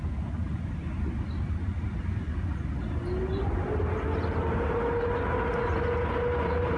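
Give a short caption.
Locomotive-hauled passenger train approaching and running past close by: a steady rumble of wheels and carriages, growing louder as it passes.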